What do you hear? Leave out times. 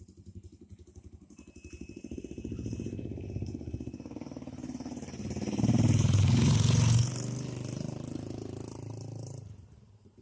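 Two motorcycles pass one after the other, each engine growing louder as it comes near and fading as it goes.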